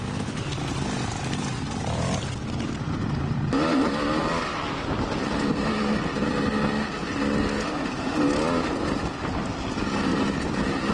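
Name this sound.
off-road engine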